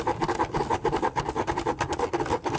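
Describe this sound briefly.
Plastic Spirograph gear wheel driven around inside its toothed ring by a pen, the teeth clicking in a rapid, continuous rattle along with the pen running over the paper.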